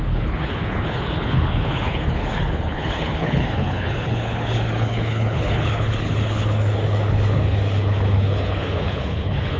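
Lockheed C-130J Super Hercules's four Rolls-Royce AE 2100 turboprop engines and six-bladed propellers running loud on a low pass. A deep propeller drone swells strongly in the middle, with a thin high turbine whine above it.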